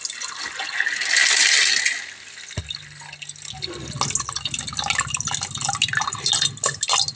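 Water poured into a pressure-cooker pot of raw beans and a whole carrot, splashing and trickling, loudest about a second in. From about a third of the way in it gives way to drips and small splashes over a low steady hum.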